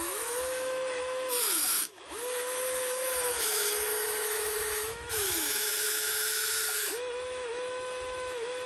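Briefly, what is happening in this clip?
Electric motors of a Huina RC excavator whining in short runs as the boom, arm and bucket work the sand. The pitch steps and dips with load, and stops and restarts over and over.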